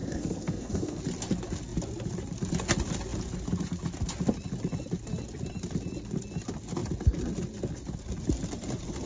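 A flock of racing pigeons cooing while they peck grain, with many quick taps and scuffles of beaks and feet. A single louder thump about seven seconds in.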